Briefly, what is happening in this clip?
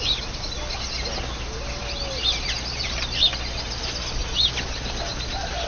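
Several wild songbirds calling: clear whistled phrases that bend up and down in pitch, over a steady stream of high, thin chirps.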